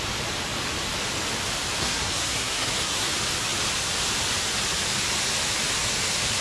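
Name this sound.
waterfall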